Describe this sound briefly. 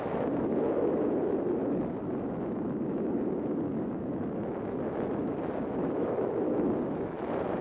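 Airflow rushing over the onboard camera's microphone on a large model glider in flight.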